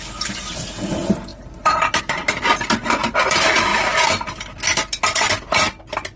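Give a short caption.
Kitchen tap running into a stainless-steel sink as a pan is rinsed.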